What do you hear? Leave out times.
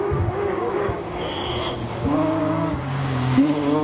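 Porsche 911 GT3 RS rally car's flat-six engine at racing revs.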